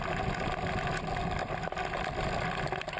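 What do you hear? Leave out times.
Loud, steady rumble and rattle of a mountain bike riding over a rough gravel fire road, picked up by a camera mounted on the handlebars: tyres on loose gravel, and the constant jolting of a bike without good suspension.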